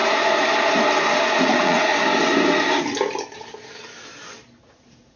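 Water running from a tap into a sink while the face is rinsed with cold water, shut off about three seconds in and dying away; a short knock near the end.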